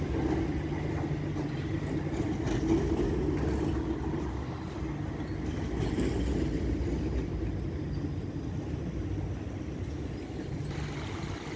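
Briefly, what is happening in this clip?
Street traffic with a city bus and an articulated tram passing.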